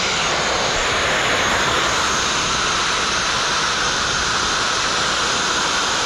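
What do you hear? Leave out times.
Abrasive blast nozzle running continuously: a loud, steady hiss of compressed air and grit striking the steel hull of a narrowboat as it strips the old coating.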